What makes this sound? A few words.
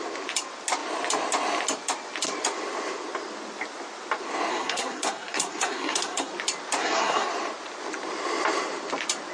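brake lever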